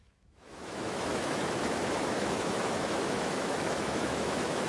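The Verde River in flood, muddy water rushing fast over rapids, running high from heavy rain upstream. A loud, steady rush fades in within the first second after near silence.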